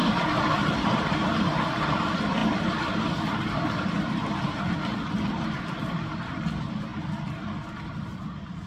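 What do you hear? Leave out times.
Ball-bearing turntable spinning a wet acrylic-pour canvas, its steady whirring rumble starting suddenly and fading gradually as the spin slows down toward a stop.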